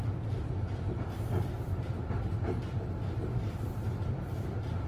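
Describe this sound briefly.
Interior of a 1960 Duewag GT8 tram under way: a steady low rumble of wheels on rails, with scattered clicks and rattles of rail joints and fittings throughout.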